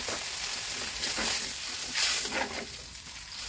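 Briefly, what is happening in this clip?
Oil sizzling steadily as food fries in a steel wok on a gas burner, with a spatula stirring and a few sharp knocks against the wok.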